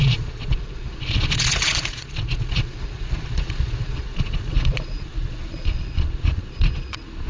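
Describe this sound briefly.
Gale-force wind buffeting the microphone and water rushing along a sailboat's hull in gusts over 35 knots.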